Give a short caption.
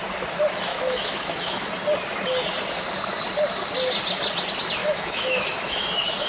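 Many small birds chirping and trilling over the steady rush of a shallow stream running over rocky cascades.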